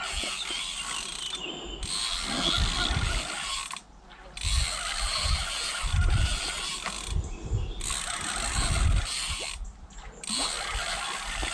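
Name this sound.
fishing reel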